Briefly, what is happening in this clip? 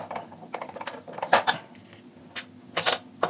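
Hard plastic casing parts of a Philips RM210 cassette recorder being handled and fitted together by hand: many irregular sharp clicks and taps of plastic on plastic, with rubbing and shuffling between them.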